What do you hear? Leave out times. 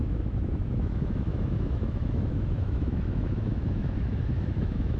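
Motorcycle being ridden at road speed: steady wind noise on the microphone with the engine running underneath, heaviest in the low end.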